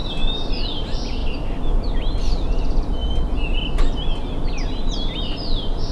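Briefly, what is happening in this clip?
Several birds chirping and calling in quick short notes and glides over a steady low rumble of outdoor noise.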